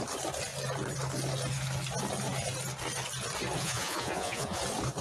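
Water poured from a plastic jug in a thin stream onto husk-covered ears of green corn in a chest freezer, trickling and pattering faintly and steadily.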